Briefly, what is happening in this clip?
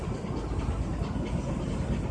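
Steady low rumble of a boat's engine running underway, with a faint rapid clatter over it.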